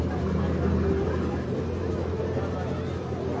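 An engine running at a steady low drone, with faint crowd voices over it.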